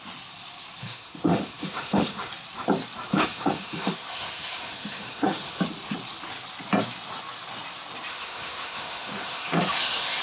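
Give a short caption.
A wooden spatula knocks and scrapes irregularly against a nonstick frying pan as spice paste, lemongrass and leaves are stir-fried until fragrant.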